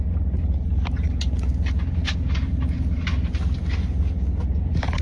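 Steady low rumble of a car heard from inside the cabin, with scattered light clicks and taps close to the microphone.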